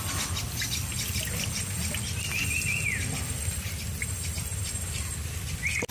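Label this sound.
fish trap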